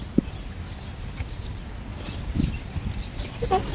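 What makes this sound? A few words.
outdoor ambience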